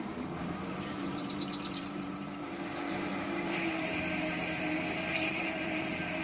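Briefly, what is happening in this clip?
Warco WM250V lathe running with a faceplate and clamped workpiece spinning.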